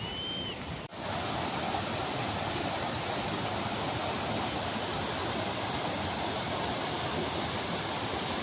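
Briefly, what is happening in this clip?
Waterfall.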